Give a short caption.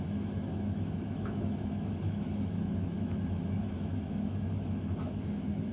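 Electric passenger train running steadily along the track, heard from inside the train: an even low rumble with a steady hum beneath it.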